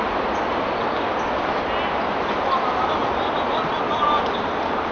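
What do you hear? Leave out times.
Soccer players calling out during play.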